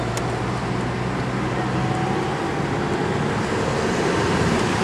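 Car engine and tyre noise heard from inside the cabin while driving: a steady low hum with road rush that grows slowly louder.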